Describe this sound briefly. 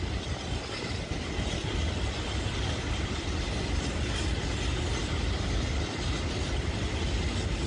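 A long freight train's wagons rolling past at a steady speed: a continuous low rumble of wheels on rail, with a faint steady high tone above it.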